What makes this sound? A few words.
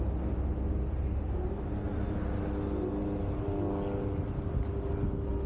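vehicle engine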